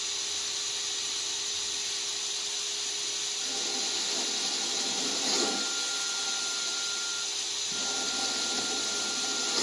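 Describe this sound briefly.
CNC-converted metal lathe running and cutting a pulley blank. The spindle hums steadily.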